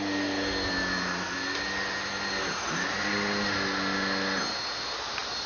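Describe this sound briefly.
Miele C3 canister vacuum running on its auto suction setting with the 236 powered carpet nozzle switched on, pushed across a rug.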